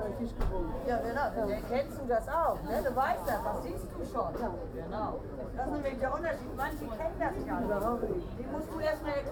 Fischgespräch. Markt Große Bergstraße. 31.10.2009 - Große Bergstraße/Möbelhaus Moorfleet
Imbiss zum Backhus/Markt Große Bergstraße